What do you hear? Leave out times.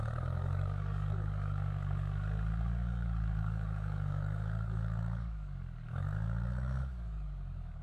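Off-road 4x4 jeep's engine working at low revs as it crawls through a deep rut, its pitch rising and falling with the throttle.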